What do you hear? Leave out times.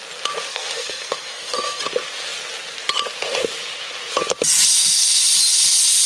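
Birds chirping faintly and utensils clinking and scraping as food is stirred in a pan.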